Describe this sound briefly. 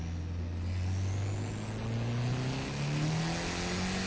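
Drift car heard from on board, its engine revving up and down again and again as the car slides, over a constant hiss of tyre squeal.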